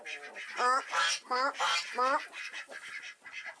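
Domestic waterfowl roosting in a coop, giving a rapid series of short honking calls that taper off in the last second or so.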